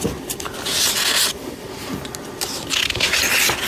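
Paper rustling and sliding as a picture book's page is turned by hand, in two short, faint stretches about a second in and again near the end.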